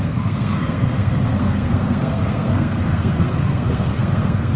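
Steady outdoor background noise: a low, unbroken rumble with a hiss over it, and no distinct calls or knocks.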